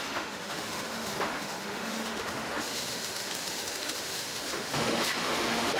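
Automated ballpoint-pen assembly machinery running: a steady mechanical clatter with a few sharp clicks, getting louder about four and a half seconds in.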